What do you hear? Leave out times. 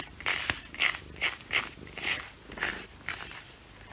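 Fingers pulling clumps of shed cat fur off the rubber nubs of a grooming glove: a faint run of short, irregular scratchy rustles.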